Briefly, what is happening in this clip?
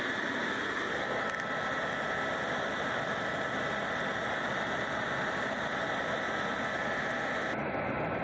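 Helicopter cabin noise in flight: turbine engine and rotor running evenly, with a thin steady whine above the rumble.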